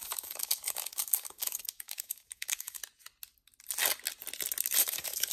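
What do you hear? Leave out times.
Wrapper of a Classics football trading card pack being torn open and crinkled by hand.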